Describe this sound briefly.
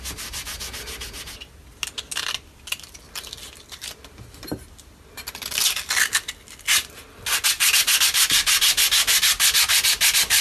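Hand sanding of a rusty pocket knife's metal parts with abrasive paper, taking off rust.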